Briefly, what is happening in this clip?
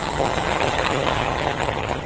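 A motor vehicle passes by.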